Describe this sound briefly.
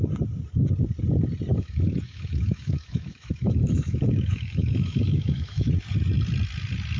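Wind buffeting the microphone in irregular low gusts.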